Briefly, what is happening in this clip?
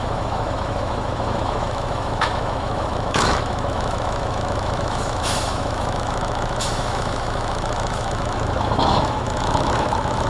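Scania 142M's V8 diesel engine idling steadily, heard from inside the cab, with a few sharp knocks and clicks close by.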